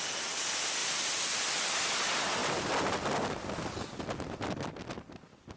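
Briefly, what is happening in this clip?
F-35B Lightning II's Pratt & Whitney F135 jet engine running loud, a rushing roar with high whining tones that slide down in pitch now and then. The sound drops away and cuts back in abruptly a few times, as from spliced shots.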